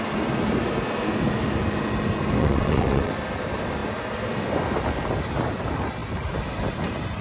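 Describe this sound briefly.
Cat M318 wheeled excavator's diesel engine idling steadily, with wind buffeting the microphone.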